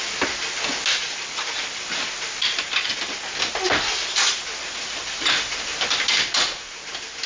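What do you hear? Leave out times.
Plastic front grille of a 1998 Subaru Forester being handled and fitted back onto the car: a run of sharp clicks, knocks and rattles, with short pauses between them.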